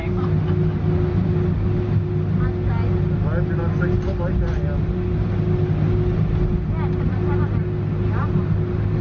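Cabin noise of an Airbus A319 taxiing on its engines at idle: a steady low hum with a constant tone running through it, with faint passenger voices.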